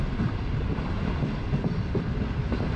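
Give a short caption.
Passenger train running on the rails, heard from on board: a steady rumble of the wheels, with irregular sharp clicks throughout as they pass over rail joints.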